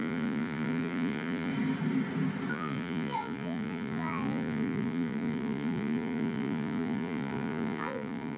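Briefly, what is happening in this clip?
Diesel engines of a Regional Railways Class 158 multiple unit running with a steady drone.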